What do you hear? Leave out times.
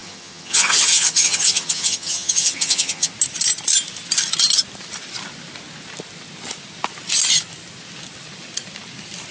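Crinkling of an MRE peanut butter pouch being handled and squeezed.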